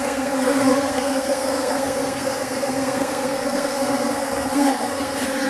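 Many bees buzzing together in a steady, even hum.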